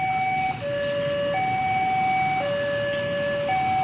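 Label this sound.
level crossing alarm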